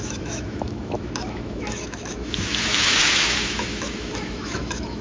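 A spoon stirring cream into potato soup in a slow cooker: faint clicks and scrapes, then a louder swishing noise that swells and fades over about a second and a half midway.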